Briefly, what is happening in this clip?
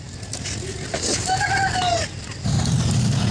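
Wood fire in a clay stove crackling with scattered small pops.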